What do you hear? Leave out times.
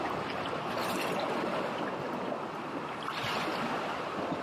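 Sea water washing and lapping against shoreline rocks, with wind on the microphone and a few light ticks scattered through it.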